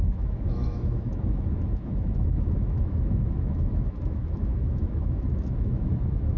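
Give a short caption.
Steady low rumble of road and engine noise inside the cabin of a car moving at highway speed.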